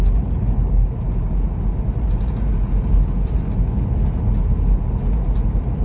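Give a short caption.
Car driving slowly along a country road, heard from inside the car: a steady low rumble of engine and tyres.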